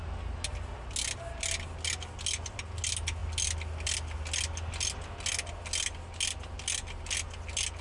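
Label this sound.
ratchet wrench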